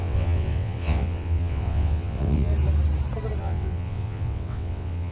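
Mahindra 265 DI tractor's three-cylinder diesel engine idling steadily.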